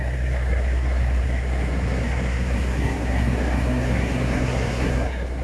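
Motor vehicle engine idling steadily, with faint voices around it; the sound drops suddenly shortly before the end.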